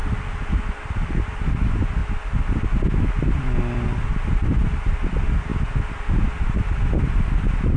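Low, uneven rumbling background noise with no speech from the lecturer, with a faint voice briefly in the background about two and a half seconds in.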